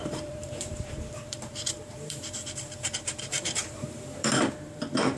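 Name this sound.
tool scraping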